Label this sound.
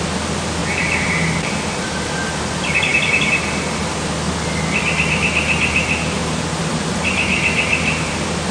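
animal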